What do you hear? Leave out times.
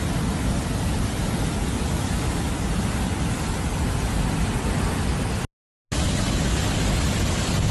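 Floodwater rushing through a street as a loud, steady roar of water.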